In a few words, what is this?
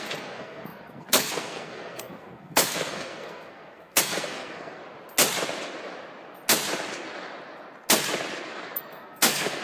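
rifle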